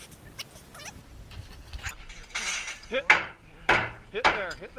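Sledgehammer blows on a hot steel wagon-wheel tire, driving it down over the wooden felloes: a few light metal clinks, then five hard strikes about half a second apart, each with a short ring.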